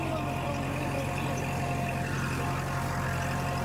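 Kubota L5018 tractor's four-cylinder diesel engine running steadily under load as it pulls a disc plough through the field.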